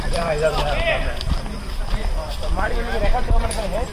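Indistinct voices of people talking, with a single sharp thump a little past three seconds in.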